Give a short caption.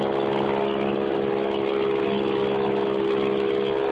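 Engine of a motorized outrigger boat (bangka) running steadily while underway, a loud, even drone with the hiss of wind and water over it.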